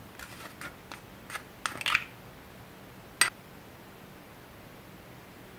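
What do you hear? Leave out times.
Small plastic clicks and rubbing as a round green plastic lip balm container is handled and twisted open.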